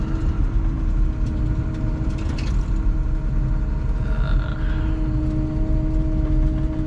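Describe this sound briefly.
Snowcat engine and tracks running steadily, heard from inside the cab as a continuous drone with a steady hum.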